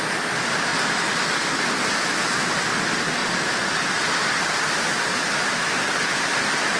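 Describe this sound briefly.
Steady rain hiss throughout the thunderstorm.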